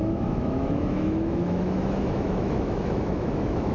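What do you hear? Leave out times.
A stock Mazda Miata's four-cylinder engine driven hard through an autocross course. The engine note climbs under throttle and drops back several times, under a dense rushing noise.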